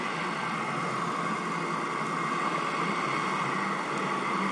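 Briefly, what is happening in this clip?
Steady underwater noise picked up by a GoPro in its waterproof housing: an even, muffled hiss with a faint constant hum beneath it.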